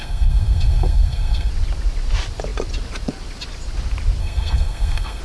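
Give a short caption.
Spoon clinking against a glass blender jar.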